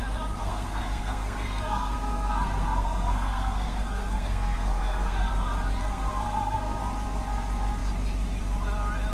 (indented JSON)
{
  "title": "Pleasanton Hwy, Bear Lake, MI USA - Refueling, Video Reverb & Snowmobile Roaring",
  "date": "2016-02-13 23:15:00",
  "description": "From pump 1, on the north side of the gas station, a video loop reverberates across the property as it issues forth from the other pumps' monitors. All is drowned out by the arrival and departure of snowmobiles. Boisterous young men can be heard. Other vehicles come, refuel and go. A late Saturday night at Saddle Up Gas & Grocery, on the east side of Bear Lake. Stereo mic (Audio-Technica, AT-822), recorded via Sony MD (MZ-NF810, pre-amp) and Tascam DR-60DmkII.",
  "latitude": "44.43",
  "longitude": "-86.13",
  "altitude": "237",
  "timezone": "America/Detroit"
}